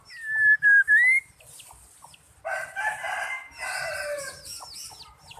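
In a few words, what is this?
songbird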